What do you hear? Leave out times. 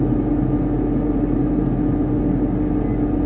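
Steady hum and hiss of a stationary police patrol car idling.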